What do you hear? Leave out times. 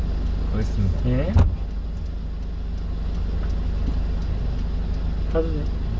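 A manual truck's engine idling steadily, heard from inside the cab.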